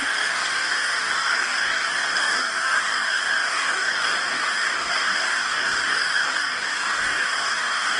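Mountain creek rushing over a rocky cascade: a steady, unbroken rush of whitewater.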